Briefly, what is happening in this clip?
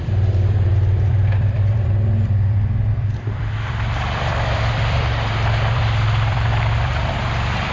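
Off-road utility vehicle engine running steadily as it drives along a rough, wet trail.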